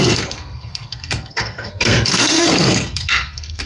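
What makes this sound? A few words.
impact wrench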